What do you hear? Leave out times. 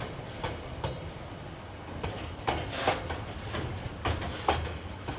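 Container wagons of a long freight train rolling past, with a low rumble and repeated sharp clicks of the wheels over rail joints.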